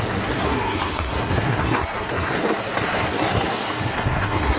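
Shallow lake water splashing and lapping around a wading dog, with a low rumble on the microphone.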